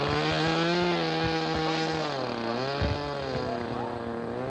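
Rossi .60 two-stroke glow engine of a model F-18 pusher jet running on the ground, its pitch rising, dropping about two and a half seconds in, then climbing again as the throttle is worked. A few sharp knocks, the loudest about three seconds in.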